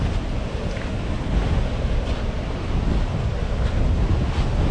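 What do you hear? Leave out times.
Wind buffeting the microphone over the steady wash of ocean surf, a constant low rumbling noise with no break.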